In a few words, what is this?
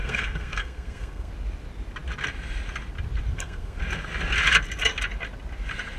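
climbing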